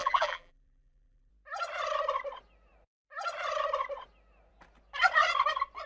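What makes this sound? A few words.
turkey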